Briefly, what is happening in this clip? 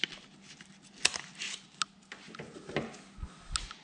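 Paper sleeve of a Plastigauge measuring strip being crinkled and torn open by hand, with irregular rustling and many sharp clicks and crackles.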